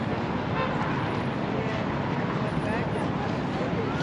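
City street ambience: steady road traffic noise with the voices of people talking close by.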